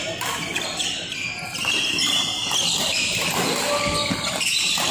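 Badminton rally: rackets striking the shuttlecock roughly once a second, with high shoe squeaks on the court between shots.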